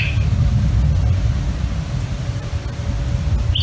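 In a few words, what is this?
bird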